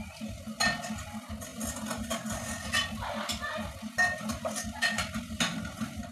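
Metal spoon stirring fried pork into tomato sauce in a metal pot, scraping and clinking against the pot with a few sharper knocks, the loudest a little past the middle.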